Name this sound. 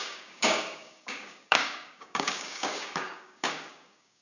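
hockey shots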